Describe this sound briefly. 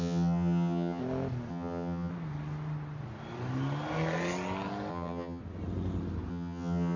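A string of sports and performance cars accelerating hard past one after another, each engine revving up, shifting and falling in pitch as it goes by.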